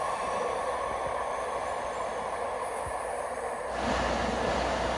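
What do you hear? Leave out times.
SFMTA Muni Metro light rail train rolling along an underground station platform and slowing to a stop.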